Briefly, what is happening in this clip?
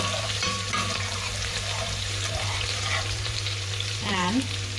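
Chopped garlic and green chillies sizzling in hot ghee in a stainless steel pressure cooker as the garlic browns, with a steel ladle stirring and clicking against the pot.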